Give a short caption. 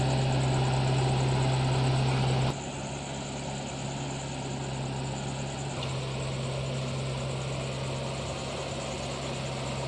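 Diesel engines of a backhoe loader and a Massey Ferguson tractor running steadily at low speed.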